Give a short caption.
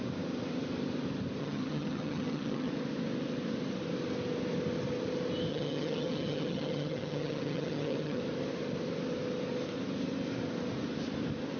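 Steady motor-like hum running throughout, with short high-pitched chirps a few times.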